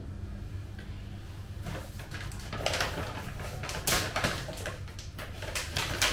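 Kitchen clatter: a small cooking pot and utensils being handled on the counter, a run of knocks and clinks starting about two seconds in and loudest near the end.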